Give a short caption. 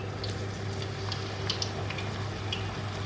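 Onion bhajis deep-frying in hot oil in a wok: a steady sizzle with scattered pops and crackles, over a low steady hum.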